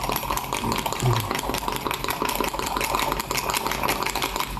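A spoon beating instant coffee and sugar into a foamy paste in a small cup, a fast continuous clatter of spoon against cup that stops abruptly shortly before the end.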